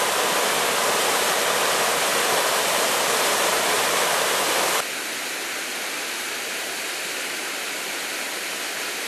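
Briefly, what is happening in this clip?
Partly iced-over waterfall, water still pouring down through the ice in a steady rush.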